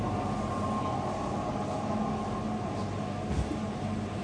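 Steady mechanical hum and rumble with a faint higher steady tone, and one low thud about three and a half seconds in.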